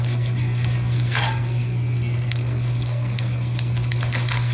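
Carving knife cutting through roast pork on a plastic cutting board, with small clicks and a scrape of the blade about one and a half seconds in, over a steady low hum.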